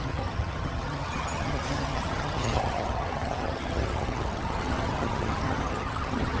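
City street traffic: a city bus and cars driving past, with a steady rumble of road noise and a faint engine hum in the second half.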